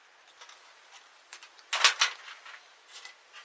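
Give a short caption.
Scissors snipping a paper pattern in a series of small cuts.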